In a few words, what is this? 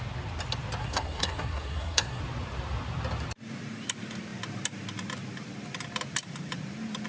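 hand tool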